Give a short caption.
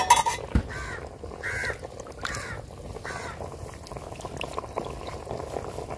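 Pieces of wallago catfish going into a pot of boiling curry.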